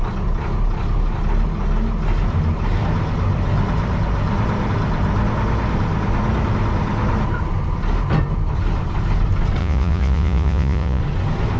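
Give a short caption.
1959 Bedford SB1 bus engine running, heard from inside the passenger saloon as the bus is driven slowly.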